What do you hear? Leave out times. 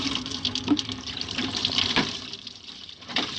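Coolant splashing and trickling from a disconnected radiator hose, mixed with clicks and knocks of hoses and plastic parts being handled.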